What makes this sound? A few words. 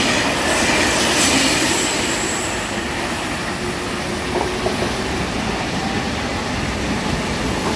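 electric train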